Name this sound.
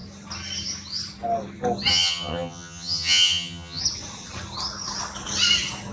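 bird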